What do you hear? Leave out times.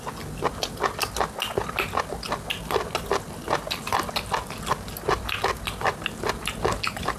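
Close-miked eating of mutton curry and rice by hand: chewing and wet mouth smacks heard as many quick, sharp clicks.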